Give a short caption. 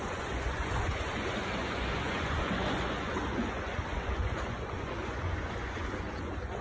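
Sea water washing and sloshing among shoreline boulders, a steady rushing wash.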